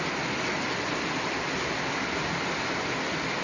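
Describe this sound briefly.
Heavy rain pouring down steadily, a dense even hiss, with water running off a roof edge.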